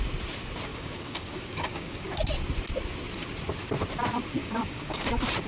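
Tableware being shifted on a stainless-steel table: a few clinks and knocks as a plate, a bottle and a pot are set down. The sharpest knock comes about three and a half seconds in.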